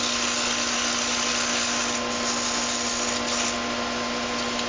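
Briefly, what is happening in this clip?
Wood lathe motor running with a steady hum while hand-held sandpaper rasps against the spinning wooden baseball bat. The hiss comes and goes in stretches.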